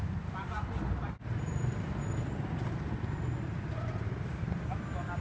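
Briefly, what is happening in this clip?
Open-air street-market ambience.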